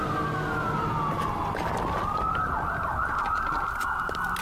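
Emergency sirens wailing, several overlapping and wavering against one another. One tone slides down over the first two seconds before the others rise in and hold, over a low rumble with scattered short clicks.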